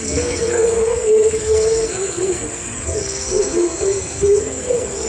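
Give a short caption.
Night insects calling.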